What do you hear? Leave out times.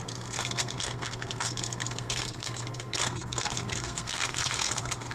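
Baseball card pack wrapper being torn open and crinkled by gloved hands.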